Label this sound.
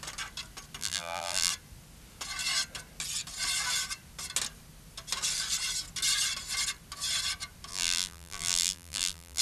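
stirring utensil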